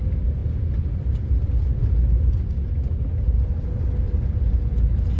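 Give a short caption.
Inside a camper van driving on a gravel road: a steady low rumble of tyres and engine.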